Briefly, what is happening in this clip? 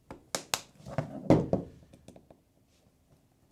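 A thin metal pry tool working between a Samsung Galaxy A20e's display and its plastic frame. The plastic housing gives a scattered series of sharp clicks and snaps as it is opened piece by piece.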